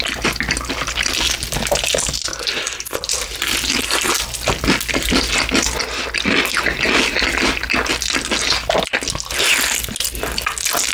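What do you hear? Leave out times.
Close-miked crunching and chewing of Korean fried chicken, sauced yangnyeom and cheese-powdered Bburinkle, with many small crackles of the crisp coating.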